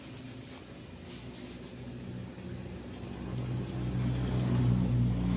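A motor vehicle's engine running, growing louder over the second half, with light rustling and small clicks before it.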